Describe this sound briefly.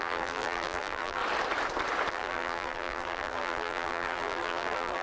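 Audience applauding a choir that has just finished a piece.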